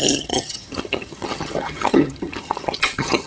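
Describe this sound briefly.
Close-miked eating sounds: biting, chewing and crunching of snack food.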